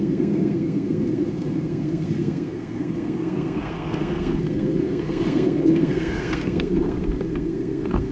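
Breath blown steadily into a smouldering tinder bundle to bring an ember up to flame: a continuous low rushing sound, with a few faint crackles near the end.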